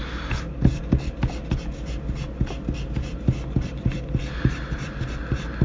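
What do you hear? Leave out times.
Pencil drawing being erased and cleaned: an eraser and hand rubbing on drawing paper in short strokes, with many small taps and clicks.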